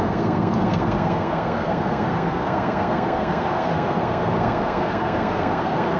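Steady road noise inside a moving van's cabin: the hum of tyres and engine.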